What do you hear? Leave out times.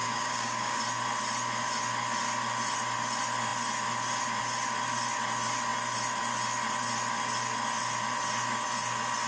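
Metal lathe running a boring bar through a Stuart Sirius steam engine crankcase, line-boring the main bearing bores: a steady high machine whine with a faint regular pulsing underneath.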